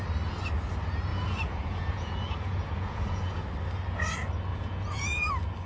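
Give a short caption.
Kittens meowing, short high-pitched calls a few times.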